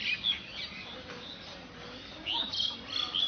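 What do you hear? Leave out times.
Many small birds chirping and calling.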